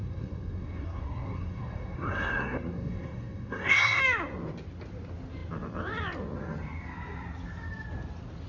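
A cat calling out while a pair of cats mate: three long meows, each rising then falling in pitch, about one and a half, three and a half and five and a half seconds in, the middle one the loudest, followed by fainter calls.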